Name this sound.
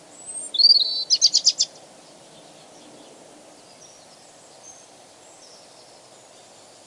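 bird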